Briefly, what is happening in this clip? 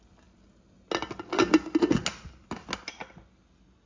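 Aluminium pressure cooker lid being set on the pot and turned shut.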